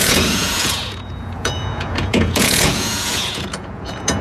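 Cordless impact wrench hammering on the rear wheel hub bolts in two short bursts about two and a half seconds apart, each winding down with a slightly falling whine as the trigger is let go.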